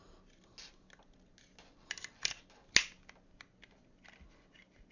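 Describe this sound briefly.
Hands handling a wireless microphone receiver and its cable: scattered small clicks and taps of plastic and connectors.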